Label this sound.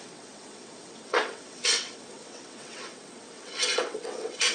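plastic disc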